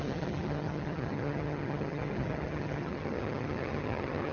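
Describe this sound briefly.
Ocean surf close to the microphone: small waves break and foam washes up the sand in a continuous rush. It swells and eases as each wave comes in and draws back.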